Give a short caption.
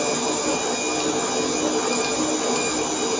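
Electric cotton wick making machine running steadily as cotton is fed between its rollers: a continuous motor hum with a high, steady whine over it.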